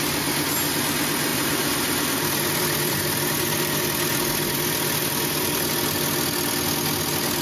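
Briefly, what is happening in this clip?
Diesel injection-pump test bench running, driving a first-series Bosch VA rotary injection pump under calibration as a steady mechanical hum.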